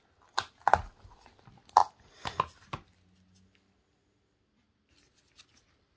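Cured resin pendants being popped out of a flexible silicone mould by gloved fingers: about five short sharp crackling and peeling sounds in the first three seconds as the silicone lets go of the resin.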